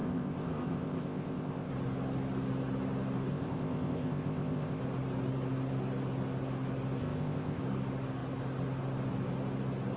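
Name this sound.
machine hum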